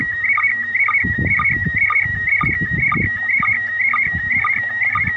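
Slow-scan television (SSTV) signal in PD120 mode: a warbling tone near 2 kHz, broken about twice a second by a short lower sync beep, each beep marking the start of a new pair of image lines. From about a second in, irregular low crackling noise comes in over it.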